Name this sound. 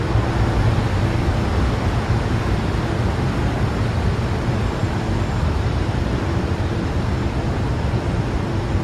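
ambient noise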